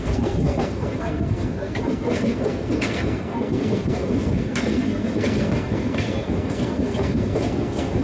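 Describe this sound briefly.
Indian suburban EMU local train rolling slowly, its wheels clattering over rail joints and crossover points, heard from the open doorway with the express running alongside.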